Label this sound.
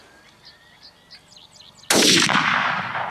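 gunshot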